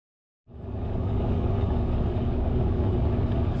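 Semi truck's diesel engine droning steadily with tyre and road noise, heard from inside the cab while driving. It fades in from silence just under a second in.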